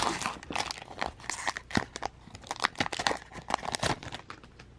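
Crackly wrapper of an Upper Deck hockey card pack being torn open and crinkled by hand, in quick irregular crackles that die away near the end.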